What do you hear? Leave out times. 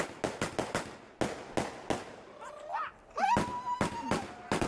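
Fireworks going off in a rapid, irregular string of sharp bangs and crackles.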